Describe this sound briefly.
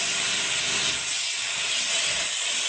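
Hose spray nozzle hissing steadily as it sprays a fine mist of water mixed with diesel and oil over a groundnut opener's sheet-metal body.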